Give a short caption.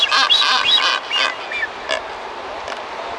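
Blue-footed boobies calling.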